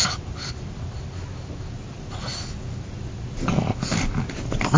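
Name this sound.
dog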